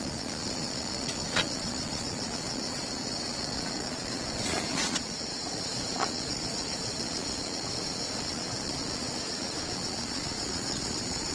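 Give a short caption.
A steady, high-pitched chorus of insects chirring, with a few light knocks and rustles scattered through it.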